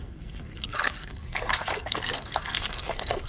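Small largemouth bass released at the edge of the water: a run of splashes and dripping water that starts a little over half a second in and is loudest around the middle.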